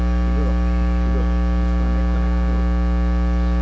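Steady electrical mains hum in the audio feed: a constant buzz made of many evenly spaced tones, loud enough to cover most other sound. Faint wavering sounds sit underneath it.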